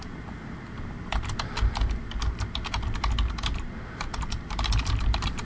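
Typing on a computer keyboard: a quick run of keystrokes starting about a second in, a brief pause, then a second run.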